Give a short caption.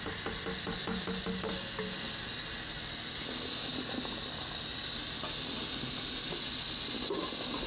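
Cordless drill turning a small squirrel-cage mixing paddle in a plastic bucket, stirring three-part urethane concrete as the powder component is blended in: a steady swishing hiss.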